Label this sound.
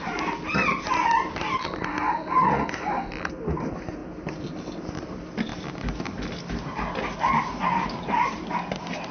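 puppy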